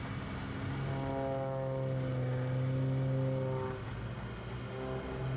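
Piston engine and propeller of an aerobatic plane flying a smoke display, its drone shifting in pitch with the manoeuvres. It eases off about three and a half seconds in, then picks up again.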